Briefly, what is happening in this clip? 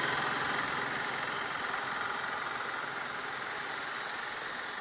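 Several high-speed 2 hp long-arm paddle aerators running on an aquaculture pond: a steady mechanical drone over the rushing splash of churned water.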